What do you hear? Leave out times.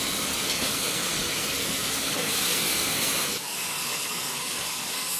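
Horizontal band sawmill running and cutting through a teak log, a steady hiss with a faint whine.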